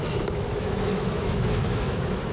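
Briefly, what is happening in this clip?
Steady road and engine noise inside the cabin of a moving car.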